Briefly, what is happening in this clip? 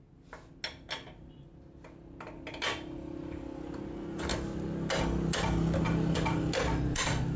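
Scattered sharp metallic clicks and knocks from a wrench working a motorcycle's rear axle nut and chain adjuster.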